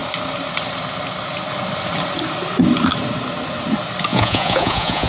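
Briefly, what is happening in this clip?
Kitchen tap running into a stainless steel sink while a glass bottle is rinsed under the stream, with a few sharp knocks of the bottle against the sink.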